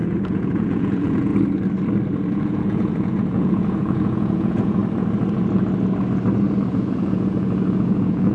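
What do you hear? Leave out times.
Land-speed racing vehicle's engine running hard on the salt flats, its pitch wavering up and down.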